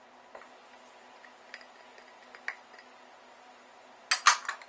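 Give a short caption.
Wire whisk clinking against a glass mixing bowl.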